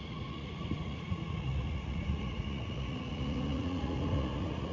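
Elizabeth line Class 345 electric train moving along the platform with a steady rumble of wheels on rails. From about three seconds in, the traction motors' whine rises in pitch as the train gathers speed.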